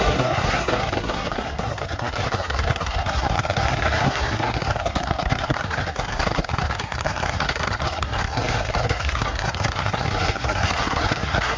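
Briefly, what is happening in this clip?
Kerala temple-festival fireworks (vedikkettu) going off in a dense, unbroken barrage, the firecracker blasts running together into a continuous roar.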